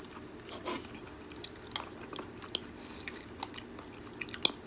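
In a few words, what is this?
chewing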